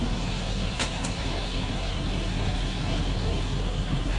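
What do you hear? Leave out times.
Steady low electrical hum and rumble inside an SKM Tricity electric multiple unit standing at a station.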